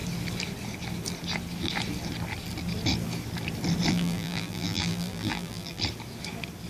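Chow chow licking and gnawing at a frozen homemade dog ice lolly: irregular wet clicks and small crunches, over a low steady hum.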